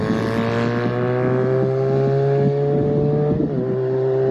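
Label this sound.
go-kart engine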